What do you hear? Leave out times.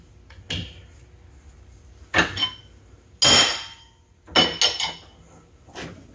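Small corded angle grinder switched on for three short runs, the last the longest. Each run is a high whine that spins up and winds down, as the edges of connecting rods are chamfered. A few sharp clanks of metal parts and tools come between the runs.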